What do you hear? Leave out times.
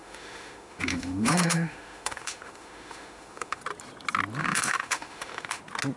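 Small hard plastic parts of a broken toy bus clicking and clinking in the hands as they are fitted back together.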